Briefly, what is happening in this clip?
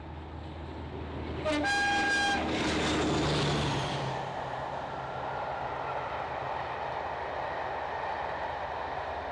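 Diesel locomotive approaching under power, its engine growing steadily louder.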